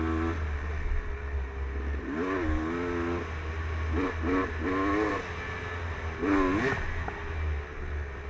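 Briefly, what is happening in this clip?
Dirt bike engine under way on a dirt trail, revving up in rising bursts of throttle several times and dropping back in between, over a steady low rumble.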